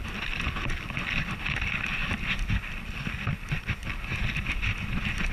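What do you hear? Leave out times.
Rubbing and jostling noise from an action camera strapped to a border collie's harness as the dog moves, with small knocks throughout.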